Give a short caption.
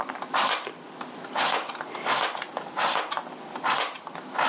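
Kitchen knife slicing carrot on a cutting board.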